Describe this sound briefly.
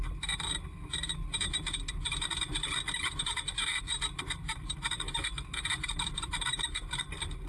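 Ford Bronco's engine running at low, steady revs as it crawls up a rocky off-road trail, with constant irregular rattling and knocking as the vehicle jolts over ruts and rocks.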